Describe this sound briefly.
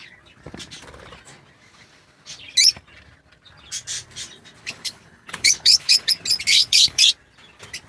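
Caged lovebirds calling: sharp, shrill chirps scattered throughout, with several bursts of rapid, dense chattering.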